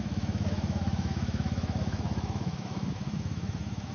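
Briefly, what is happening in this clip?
Low rumble of a motor vehicle engine that swells and fades.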